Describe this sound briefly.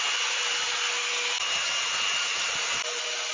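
Jigsaw cutting through a thick block of glued, stacked plywood, its motor running at a steady pitch with the blade rasping through the wood.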